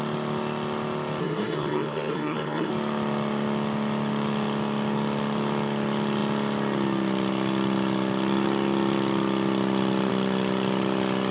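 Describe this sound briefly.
Garden tractor engine running hard under load as it pulls a weight-transfer sled, one steady drone that grows louder as it comes closer.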